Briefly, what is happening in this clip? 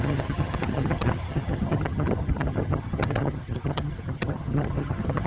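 Wind buffeting the microphone over the low rumble of a moving road vehicle, with many short knocks and rattles throughout.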